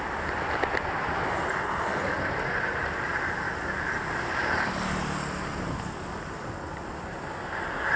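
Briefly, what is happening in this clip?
Road traffic passing close by on the bridge roadway: engine and tyre noise from cars, a small truck and motorcycles.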